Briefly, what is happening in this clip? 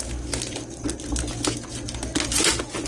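Clear plastic shrink wrap being torn and peeled off an earbuds box, crinkling.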